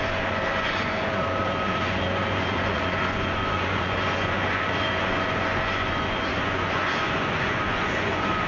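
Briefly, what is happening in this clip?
Airbus A340-600's four Rolls-Royce Trent 500 turbofans at taxi power: a steady jet whine with several held tones over a rushing hum.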